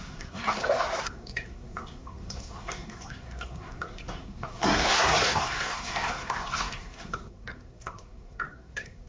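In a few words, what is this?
water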